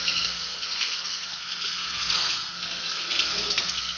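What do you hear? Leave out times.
Kitchen sink tap running steadily while a freshly cleaned blue crab is rinsed under it.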